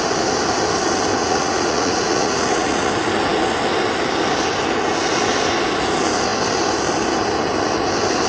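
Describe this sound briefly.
Handheld gas blow torch running with a steady rushing hiss, its flame playing on a burning foam stress ball.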